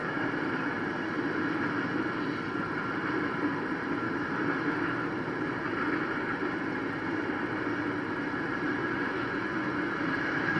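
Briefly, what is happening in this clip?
Freight train rolling past with a steady rumble, mixed with street traffic, heard through the speaker of a screen playing a webcam feed.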